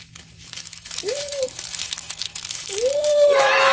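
Clear plastic wrapping crinkling in short crackles as it is handled and pulled open around a fruit daifuku.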